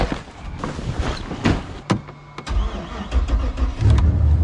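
A few clicks as the ignition key is turned, then a 2013 Moomba wake boat's inboard engine cranks briefly and catches about two and a half seconds in, starting readily. It settles into a steady low idle that gets louder about four seconds in.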